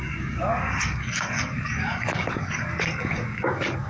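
Irregular sharp clicks and taps from a Yorkshire terrier moving about on a concrete floor, over a low hum that fades about a second in.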